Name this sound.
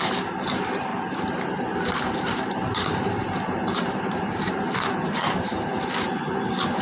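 fork on plate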